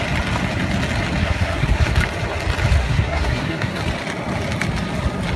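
Steady low rumble of riding along in a golf cart, with wind buffeting the microphone.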